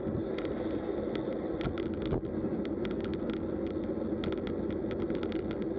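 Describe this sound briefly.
Road bike riding in a group at about 30 km/h, heard from a bike-mounted camera. Steady wind and tyre-on-asphalt rumble runs throughout, with frequent small clicks and rattles.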